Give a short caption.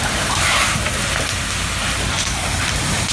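A caravan burning fiercely, crackling with scattered sharp pops over a steady hiss as a fire hose's water jet plays onto the flames.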